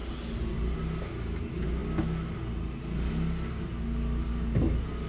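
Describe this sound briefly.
Portable generator engine running steadily, heard as a low hum. Two short knocks come as the generator cord's twist-lock plug is handled and fitted into the transfer switch's power inlet.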